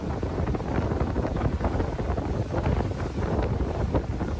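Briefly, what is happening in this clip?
Loud, steady wind buffeting the microphone aboard a small open speedboat under way, with the boat's running noise over the water beneath it.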